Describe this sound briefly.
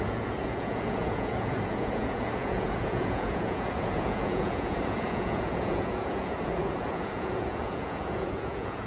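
JR West electric commuter train pulling away along the platform track.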